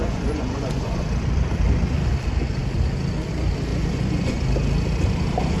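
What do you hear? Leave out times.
City street ambience: a steady low rumble of traffic and engines with faint voices.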